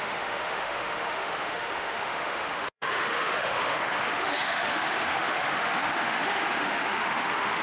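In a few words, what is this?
stream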